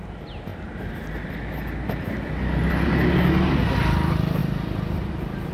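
A road vehicle passing by on the street, its engine and road noise swelling to a peak about three to four seconds in and then fading.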